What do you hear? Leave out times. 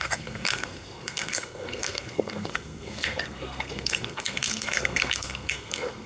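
Chewing a sour apple Laffy Taffy while its paper wrapper is handled and folded, crinkling in short, irregular crackles.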